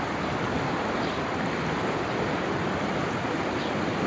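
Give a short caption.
Steady rushing of water flowing along a concrete channel and spilling over a low step, with a faint short knock now and then.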